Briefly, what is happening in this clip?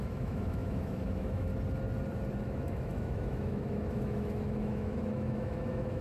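Inside a Toyota Coaster minibus cruising at highway speed: steady engine and tyre drone, with faint whining tones that drift slightly in pitch and a couple of light bumps.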